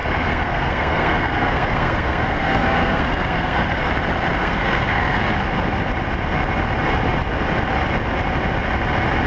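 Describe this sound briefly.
1987 Honda VT500 Shadow's V-twin engine running steadily at cruising speed, heard from a handlebar-front mount together with a steady rush of wind and road noise.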